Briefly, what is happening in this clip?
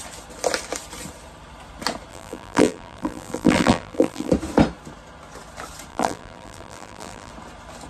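Hands handling a kit box and its packaging.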